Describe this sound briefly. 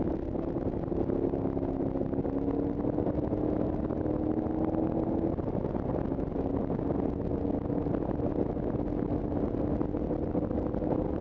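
A vehicle's engine running under way, with a steady hum whose pitch shifts a few times as the revs change, over constant road and wind noise.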